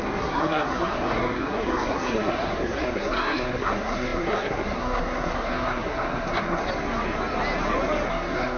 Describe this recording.
essen-steele: straßenfest kaiser-otto-platz